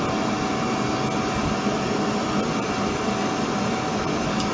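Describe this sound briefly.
Steady background hum with a constant tone, like a fan or air-conditioning unit running. Over it, a few light metallic clicks late on.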